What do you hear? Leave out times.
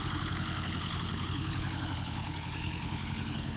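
Small farm tractor's engine running steadily while it pulls a rear tine cultivator through the loosened soil.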